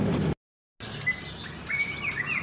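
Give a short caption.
Caged white-rumped shama (murai batu) singing: a run of short whistled and chirped notes.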